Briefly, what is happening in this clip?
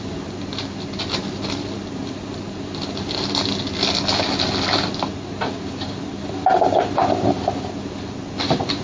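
Small clear plastic box with padding being handled and pressed shut by hand.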